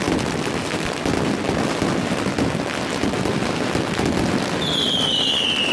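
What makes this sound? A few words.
firecrackers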